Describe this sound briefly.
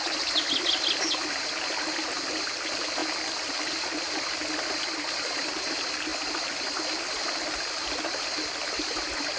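Shallow creek water trickling and babbling over rocks, steady.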